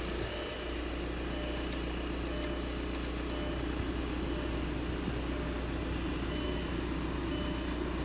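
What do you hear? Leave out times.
VW Golf TDI's four-cylinder turbo-diesel idling steadily just after a cold start.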